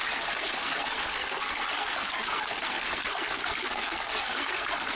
SBG, Les Llobateres - Riera
Riera de Les Llobateres, a su paso por una de las áreas más vírgenes del entorno natural de Sant Bartomeu.
Spain, 6 August 2011, 14:00